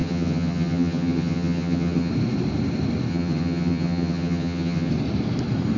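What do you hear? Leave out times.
Steady cabin noise of an Airbus A330-900neo on descent, heard from a window seat over the wing: a low, even rush of airflow and engine noise from its Rolls-Royce Trent 7000 engines, with a faint steady whine above it.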